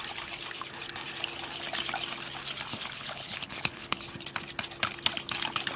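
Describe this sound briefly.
Wire whisk stirring cream and sauces in a stainless steel bowl: a fast run of metallic scraping and clicking with sloshing liquid.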